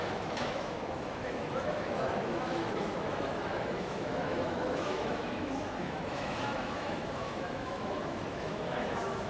Hoog-Catharijne CS en Leidseveer, Utrecht, Niederlande - entrance "hello city" 2
some minutes later... slightly different position